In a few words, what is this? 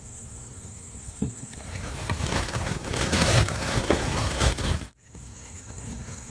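rustling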